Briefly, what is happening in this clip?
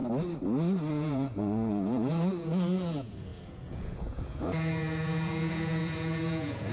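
KTM SX 125 two-stroke single-cylinder dirt bike engine being revved up and down over and over under changing throttle, with brief drops in between.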